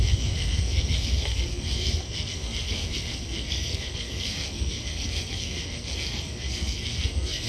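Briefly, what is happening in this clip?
Steady night chorus of crickets and katydids, a continuous high-pitched buzzing trill, with an uneven low rumble from the phone being handled.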